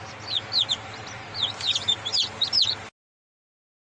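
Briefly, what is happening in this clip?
Newly hatched chicken chicks peeping: many short, high chirps coming fast and overlapping, over a low steady hum.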